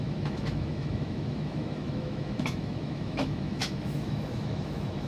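Steady rumble of an Airbus A320's cabin while it taxis after landing, with three sharp clicks about halfway through.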